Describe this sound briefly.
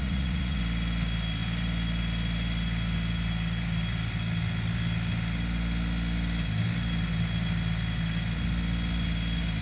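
Kubota B2530 compact tractor's three-cylinder diesel engine running steadily while it drives a rear rotary tiller through the soil.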